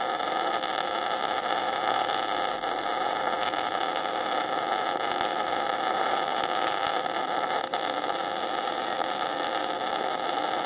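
MIG welding arc burning steadily on steel plate, a continuous hiss with no breaks, the wire feeding into the weld pool while the bead is laid along a T-joint. The settings have been tuned by ear until the arc sounded right.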